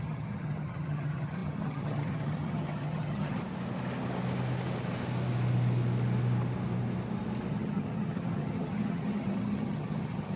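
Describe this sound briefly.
Outboard engines of a center-console fishing boat running at speed, a steady drone over rushing water and wind noise.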